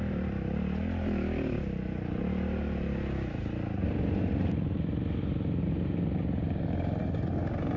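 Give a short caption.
Honda CRF150RB dirt bike's single-cylinder four-stroke engine running under way, its pitch rising and falling again and again with the throttle.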